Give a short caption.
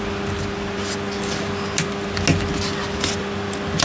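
LEGO-compatible plastic bricks being fitted and pressed onto a baseplate by hand: sharp plastic clicks and taps at irregular intervals, over a faint steady hum.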